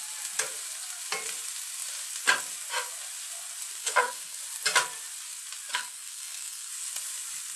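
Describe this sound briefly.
Onion, garlic and chopped lumpia shanghai sizzling in olive oil in a nonstick frying pan, with a steady hiss, while a spatula stirs them, scraping and knocking against the pan.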